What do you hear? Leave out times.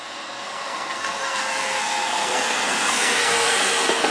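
A Keihan electric commuter train passes close by.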